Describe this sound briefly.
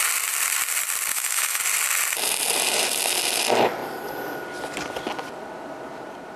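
Stick (MMA) welding arc from a MIG-200GP welder crackling and sputtering steadily as the electrode burns.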